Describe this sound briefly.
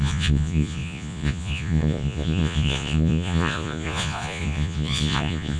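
Shallow water sloshing and splashing as several people wade and work a net, over a dense, uneven low rumble, with voices in the background.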